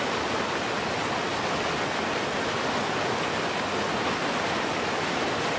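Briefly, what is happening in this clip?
Waterfall rushing steadily: an even, unbroken wash of falling water that stays at one level throughout.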